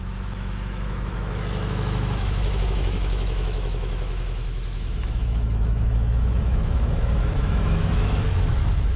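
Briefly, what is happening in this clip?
1960cc Volkswagen air-cooled flat-four engine in a 1960 VW Type 2 Kombi, running as the van drives.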